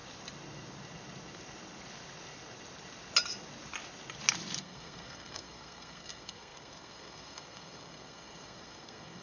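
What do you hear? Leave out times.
Eggs sizzling steadily in a steel frying pan over a gas camping stove, with a few sharp clicks and scrapes.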